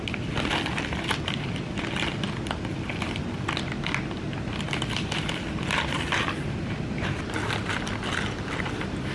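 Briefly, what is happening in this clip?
Foil-lined snack bag of dried apple chips crinkling and rustling as it is handled and a hand reaches in, with crunching of the crisp chips. Irregular sharp crackles over a steady low hum.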